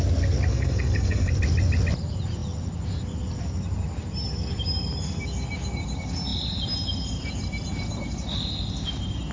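Outdoor ambience of insects and birds chirping. At first it sits under a loud low rumble, with one insect chirping in rapid pulses. About two seconds in, the rumble cuts off suddenly, leaving scattered short high chirps and whistles.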